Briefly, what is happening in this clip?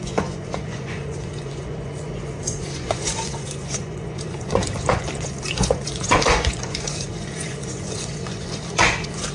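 Scattered knocks and clinks as food and a glass bowl touch a metal roasting pan.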